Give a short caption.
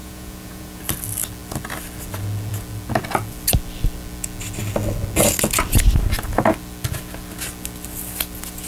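Tape being pulled, torn and pressed onto paper pieces by hand.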